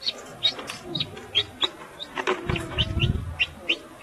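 Newly hatched chicken chick peeping faintly: a string of short, high, falling peeps, about three a second. A low bump sounds a little past halfway.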